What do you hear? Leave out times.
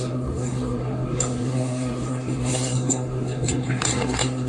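Small repair tools from a kit being handled on a table.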